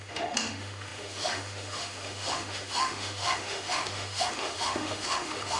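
Metal spatula scraping and stirring a thick flour-and-ghee mixture round an aluminium kadhai, in even strokes about two a second, over a low steady hum.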